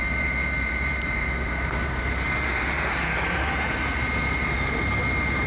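Steady engine drone with a high, even whine above it, and a hiss that swells about two and a half seconds in.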